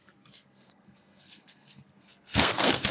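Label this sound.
tissue paper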